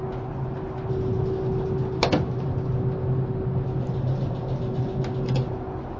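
Steady low machinery hum inside a car ferry, with a sharp metallic click about two seconds in and a few lighter clicks later as a locked door's lever handle is tried. The low part of the hum drops away near the end.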